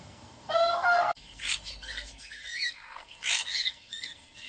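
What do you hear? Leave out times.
Scarlet macaws squawking.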